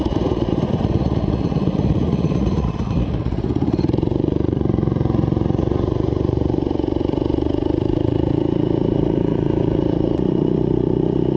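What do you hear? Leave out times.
Turbocharged Predator 212 single-cylinder four-stroke engine on a mini bike running loud under way, with a billet +40-rod bottom end.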